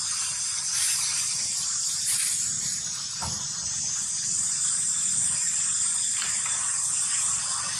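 Steady, high-pitched chorus of insects. A single short sharp click sounds about two seconds in.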